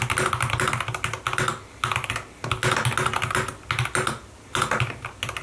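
Fast typing on a custom EclipseTeam EC66 65% mechanical keyboard with linear switches, PBT MDA-profile keycaps and pour-on foam: quick runs of muted key clacks in bursts, broken by a few short pauses.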